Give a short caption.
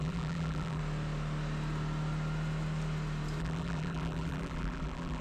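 Kawasaki KRX 1000 side-by-side's parallel-twin engine running steadily under light throttle as it drives along a dirt trail.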